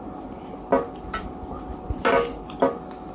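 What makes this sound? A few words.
spoon and plate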